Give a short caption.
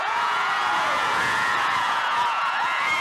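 Concert crowd cheering and screaming loudly, many high-pitched shrieks overlapping one another.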